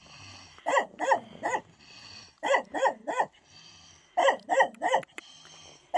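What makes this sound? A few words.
dog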